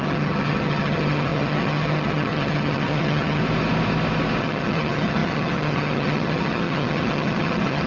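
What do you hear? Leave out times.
Land Rover Series 109 under way at a steady cruise: the drone of its turbo-diesel engine, taken from a 2002 Defender, over constant road and drivetrain noise.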